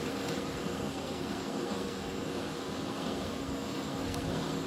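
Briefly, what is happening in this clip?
Snowmobile engine idling with a steady, even hum.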